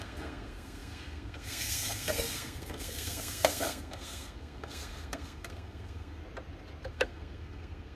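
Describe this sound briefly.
Rubbing and handling noises with a few sharp clicks.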